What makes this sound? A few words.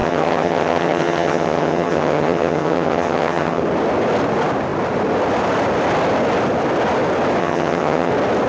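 wind noise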